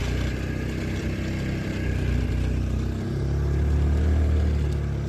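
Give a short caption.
Side-by-side UTV engine running as it drives through snow towing a snowmobile.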